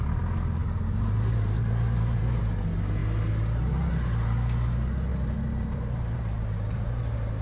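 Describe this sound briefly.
Nissan Patrol ute's TD42 turbo-diesel engine running at low revs as it crawls over a rutted off-road track.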